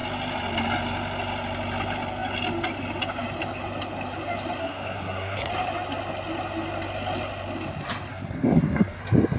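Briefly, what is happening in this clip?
Komatsu PC78UU mini excavator's diesel engine running steadily as the machine travels on its tracks over loose soil.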